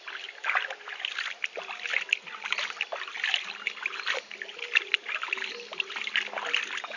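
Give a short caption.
Hands splashing and rubbing in shallow stream water, washing something.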